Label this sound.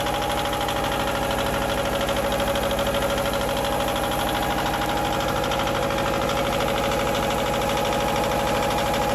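tractor engine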